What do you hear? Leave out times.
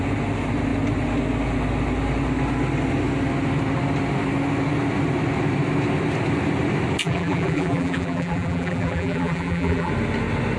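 Semi-truck engine running steadily at highway speed, heard from inside the cab along with road and tyre noise.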